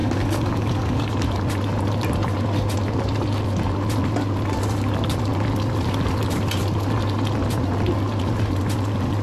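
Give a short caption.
Shrimp sinigang with coconut milk bubbling steadily at a simmer in a pan, with many small pops of bursting bubbles over a steady low hum.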